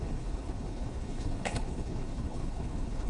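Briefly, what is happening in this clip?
Computer keyboard keystrokes, a few scattered key presses.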